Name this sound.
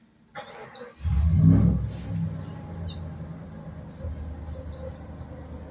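engine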